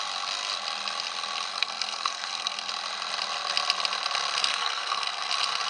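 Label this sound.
electric motor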